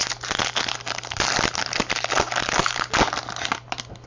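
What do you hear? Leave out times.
Trading card pack wrapper being torn open and crinkled by hand.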